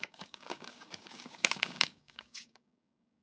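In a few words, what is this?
plastic wrapper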